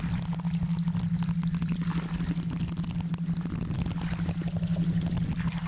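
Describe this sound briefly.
A steady low hum from a theta-wave tone, over an even bed of running-water noise, the backing of a subliminal affirmation track.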